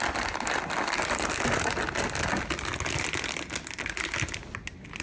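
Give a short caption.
Thin clear plastic bags crinkling as the bagged parts and body shell of a plastic model car kit are handled.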